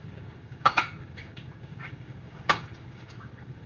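Sharp knocks or clinks: two in quick succession about a second in, then a single one a little before three seconds.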